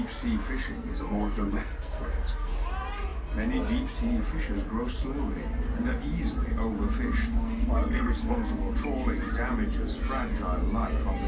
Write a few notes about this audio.
The Deep ... Hull ... entrance to the deep water feature ... open lavalier mics clipped to baseball cap ... plenty of sounds and noise ...